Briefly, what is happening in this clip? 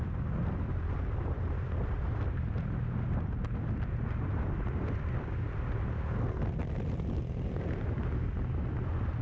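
2018 Honda Grom's 125 cc single-cylinder engine running steadily at road speed through a Yoshimura RS-2 exhaust.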